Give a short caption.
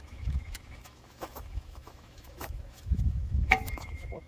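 Sheet-metal panel being shaped on a homemade English wheel, rolled back and forth between the upper wheel and the lower anvil die.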